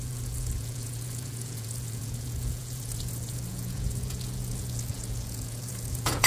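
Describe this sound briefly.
Cubed potatoes frying on a Blackstone flat-top griddle: a faint, even sizzle over a steady low hum.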